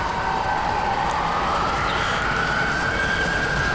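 City street traffic noise, with a single whine that rises slowly in pitch across the few seconds and begins to fall near the end.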